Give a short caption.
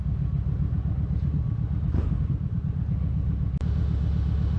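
Kawasaki Vulcan 1700 Vaquero's V-twin engine running at low street speed, a steady low rumble heard from on the bike.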